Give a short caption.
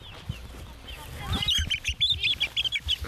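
Young meat chick peeping.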